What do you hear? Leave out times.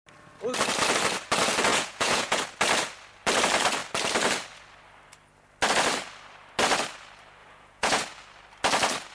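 Rifle fire.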